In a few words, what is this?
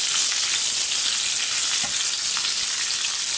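frying food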